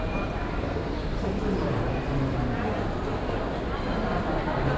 cologne, breite strasse, dumont caree
betriebsames treiben im innenbereich der laden passage, fahrten aud den rolltreppen, modreration einer tierpräsentation
soundmap nrw: social ambiences/ listen to the people - in & outdoor nearfield recordings